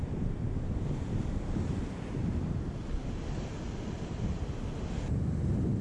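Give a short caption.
Wind buffeting the microphone over ocean swell surging and breaking against the foot of a sea cliff, a steady rumbling wash of noise.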